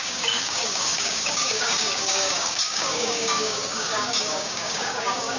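Okonomiyaki and other food frying on a hot iron teppan griddle: a steady sizzle, with scattered clicks of metal spoons and spatulas on the plate.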